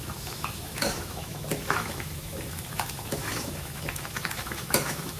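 Chicken curry gravy simmering in a pan: a steady bubbling sizzle with scattered sharp pops.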